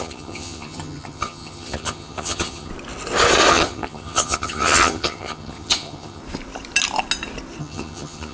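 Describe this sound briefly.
Close-miked eating sounds: chopsticks clicking and scraping on a wooden board while spicy instant noodles are slurped and chewed.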